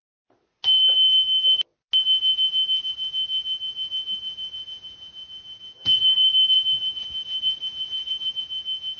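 A high-pitched bell-like sound-healing instrument is struck twice, about four seconds apart. Each strike rings one clear high tone that pulses as it fades, and the ring cuts out briefly once. Near the end a deeper singing bowl begins to sound under it.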